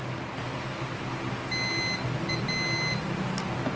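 Multimeter's continuity beeper sounding as its probes bridge a conductor of a rice cooker power cord: a steady high-pitched beep about half a second long, a short blip, then another half-second beep, signalling that the wire is intact.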